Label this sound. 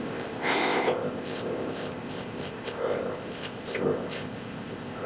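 razor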